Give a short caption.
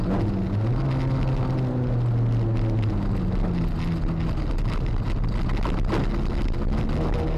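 Ford Fiesta ST150's 2.0-litre four-cylinder engine heard from inside the cabin, revving up and dropping back through the gears at rally pace.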